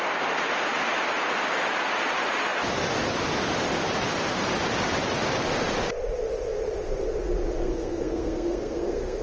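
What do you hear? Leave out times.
Steady rush of a mountain river tumbling over stepped weirs, its character shifting abruptly several times.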